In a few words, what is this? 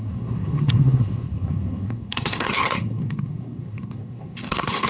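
wooden strips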